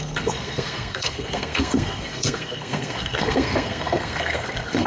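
Water splashing and lapping beside a small boat's hull as a fish is reeled in and lifted out, with scattered sharp clicks and knocks from the baitcasting reel and tackle.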